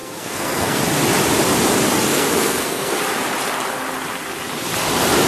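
Ocean surf: waves rolling in and breaking, a steady rush of water that swells about a second in, eases off and swells again near the end.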